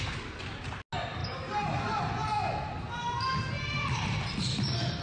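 Sounds of a basketball game in a gym: a basketball bouncing on the hardwood court and indistinct players' voices, echoing in the large hall. The sound cuts out for an instant about a second in.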